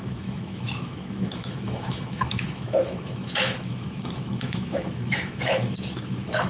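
Scattered, irregular key presses and clicks on a computer keyboard and mouse, over a steady low hum.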